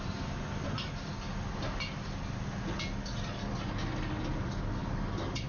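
Steady rumble of road traffic, with a few short clicks about once a second.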